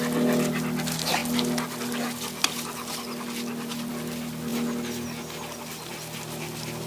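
A large dog panting fast after a swim, over a faint steady low hum.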